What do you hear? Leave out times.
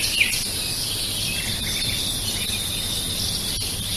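Riverside outdoor ambience.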